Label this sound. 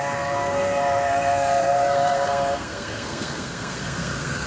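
street noise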